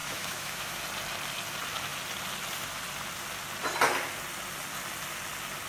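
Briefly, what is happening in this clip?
Pork belly, squash and shallots sizzling steadily in a wok.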